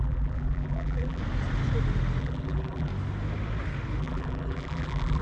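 Steady low hum and rumble of street traffic, with a vehicle engine running nearby.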